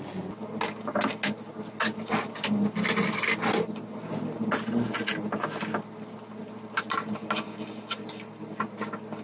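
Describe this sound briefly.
Plastic spatula stirring and scraping thick tomato sauce in a nonstick frying pan, with sharp knocks of the spatula against the pan.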